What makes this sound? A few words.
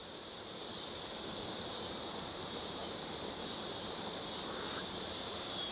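waterfall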